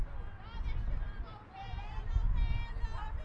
Sullivan House Alternative High School, Southside
Sullivan House Alternative School, Field, Basketball, Hopscotch, High School, Kids, Playing, South Side, Chicago
Illinois, United States of America